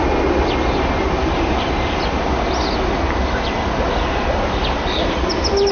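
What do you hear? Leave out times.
Jet airliner's engines winding down on the runway after landing.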